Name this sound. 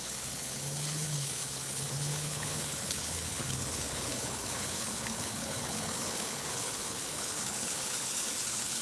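sizzling steak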